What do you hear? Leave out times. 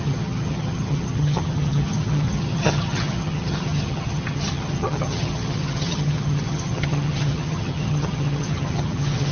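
Silkie chickens clucking as they forage, with scattered short scratches and rustles in dry leaf litter. A steady low hum and a thin, steady high whine run underneath.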